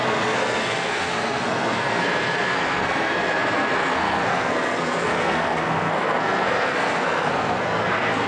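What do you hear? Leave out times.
Heavy diesel engines of a road grader and front loader running as they work along the road clearing snow.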